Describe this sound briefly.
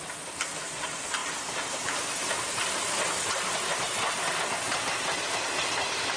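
A departing steam-hauled train of old passenger coaches rolling past, its wheels clattering over the rail joints with a dry metallic ringing and squeals.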